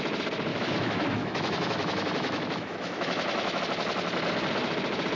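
Sustained rapid automatic gunfire, a dense run of shots with brief lulls about one and two and a half seconds in.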